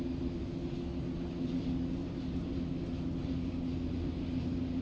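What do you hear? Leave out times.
Hamburg U-Bahn DT5 train running, heard from inside the passenger car: a steady hum from the drive with rolling noise beneath, holding an even pitch at constant speed.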